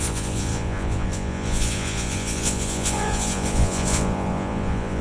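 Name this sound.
arc welder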